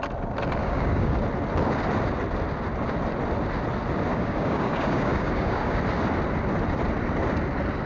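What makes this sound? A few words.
skateboard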